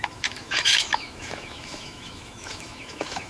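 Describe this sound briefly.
Shotgun being loaded by hand: shotgun shells pushed into the gun with a series of sharp metallic clicks and clacks, coming in several quick clusters.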